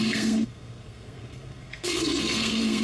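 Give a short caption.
Bathroom sink tap running, water splashing into the basin and over a toothbrush head held in the stream. It comes in two stretches.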